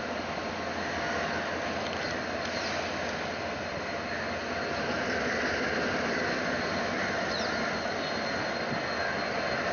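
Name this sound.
diesel locomotive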